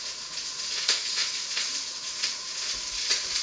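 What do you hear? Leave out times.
Food frying in a pan on the stove: a steady sizzling hiss with frequent small crackles and pops.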